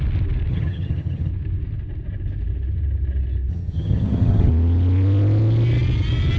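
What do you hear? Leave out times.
Ariel Atom's engine heard from its open cockpit over a heavy low rumble.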